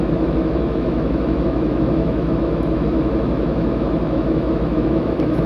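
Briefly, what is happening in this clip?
Steady mechanical hum like a running fan.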